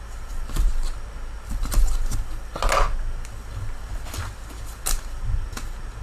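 Trading cards and hard plastic card holders being handled and set down on a tabletop: scattered light clicks and rustles, the loudest a sharp clack about two and a half seconds in.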